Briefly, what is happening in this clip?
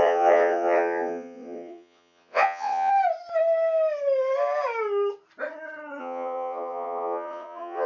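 A Siberian husky howling and 'singing' in about seven long, wavering calls with short breaks between them, most sliding down in pitch as they end.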